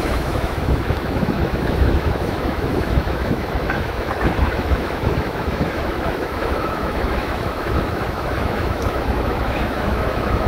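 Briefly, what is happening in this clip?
Steady wind noise on the microphone over a low, distant rumble from a freight train headed by NR-class diesel locomotives approaching from far down the line.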